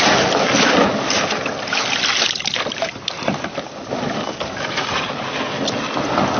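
Water splashing and rippling as a kayak is paddled through shallow river water, with short paddle splashes through a steady watery rush.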